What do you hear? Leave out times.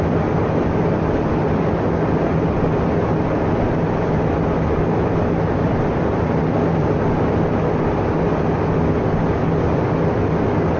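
Steady, unchanging droning noise with a low hum running through it, loud and even, with no separate events.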